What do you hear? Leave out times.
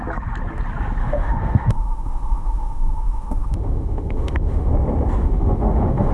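Underwater noise picked up by a submerged camera: a dense low rush and gurgle of moving water.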